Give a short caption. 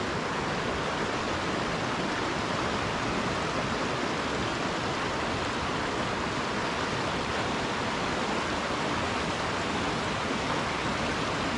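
Rushing water of a mountain stream, a steady, even hiss with no change in level.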